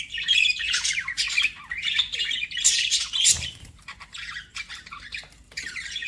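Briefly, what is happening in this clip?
Budgerigars chirping and chattering, a busy run of quick, high, squawky calls with short pauses.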